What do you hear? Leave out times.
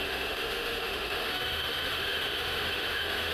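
Novarossi .57 two-stroke glow engine of a Raptor 50 RC helicopter running steadily on the ground, its sound shifting slightly a few times.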